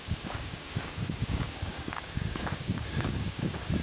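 Footsteps on a gravel road with wind rumbling on the microphone: an uneven run of low, soft thumps.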